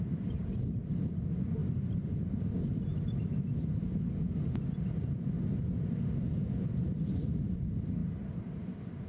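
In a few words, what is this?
wind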